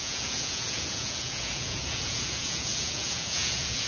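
Water from a garden hose spraying onto a wet concrete floor: a steady hiss and splatter.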